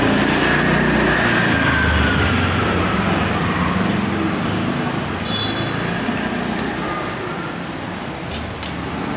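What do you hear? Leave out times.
A road vehicle passing.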